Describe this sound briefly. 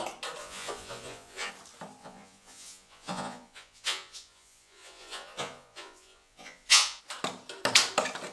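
Plastic conduit pipe being fitted into its ceiling mounting clips: irregular sharp clicks, knocks and short scrapes of plastic on plastic as the pipe is handled and pressed into place.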